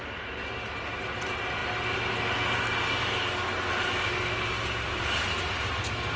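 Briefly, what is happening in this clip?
Two BNSF diesel-electric locomotives leading a freight train approach and pass, their engines a steady drone of several tones over a low rumble.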